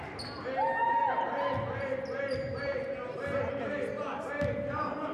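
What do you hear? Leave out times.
Basketball bouncing on a hardwood gym floor during play, among scattered shouts and voices from players and spectators, echoing in the gymnasium.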